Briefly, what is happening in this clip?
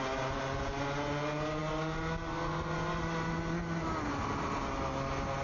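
Racing go-kart engine heard onboard at speed.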